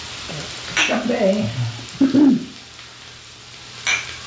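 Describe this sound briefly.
Thin-sliced beef brisket sizzling steadily on a grill pan over a portable tabletop stove.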